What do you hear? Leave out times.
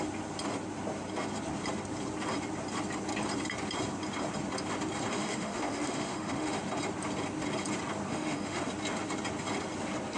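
Miele Distinction 3000 front-loading washing machine tumbling a small cottons load in its main wash: the drum turns with a steady churning of wet laundry and water, dotted with many small knocks and clicks.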